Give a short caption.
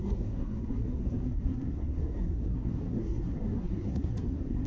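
Jet airliner's engines at takeoff thrust, heard from inside the cabin during the takeoff roll: a loud, steady rumble with faint steady whining tones above it. A few brief light clicks come through the roar.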